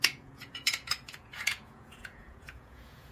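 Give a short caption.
Steel tire iron prying between the pads of a Honda CBR500R front brake caliper to push the pads back into the caliper: irregular metallic clicks and light scrapes of steel on the pads and caliper body, coming in small clusters.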